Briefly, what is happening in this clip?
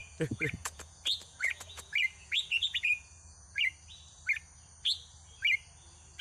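Red-whiskered bulbul singing.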